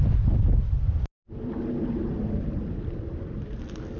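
Wind buffeting the microphone in a loud low rumble, which cuts off sharply about a second in; after that comes a steadier, quieter wind noise with a faint low hum.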